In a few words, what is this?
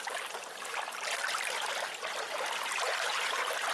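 lake waves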